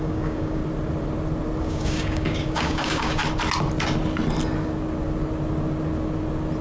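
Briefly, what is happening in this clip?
A steady mechanical hum with one constant tone.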